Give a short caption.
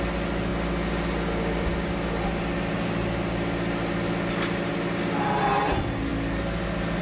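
Manitou MRT rotating telehandler's diesel engine and hydraulics running under load while the four stabiliser legs extend.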